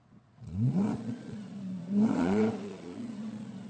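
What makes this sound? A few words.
car exhaust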